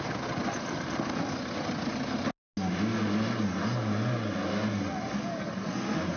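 Off-road trial buggy's engine working under load as it crawls over rock, with a thin high whine that slowly falls in pitch in the first part. After a brief dropout just before two and a half seconds in, the engine revs rise and fall in quick pulses.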